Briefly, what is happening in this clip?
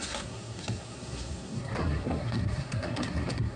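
Metal latch on a corrugated-metal shed door being worked by hand: a few separate clicks.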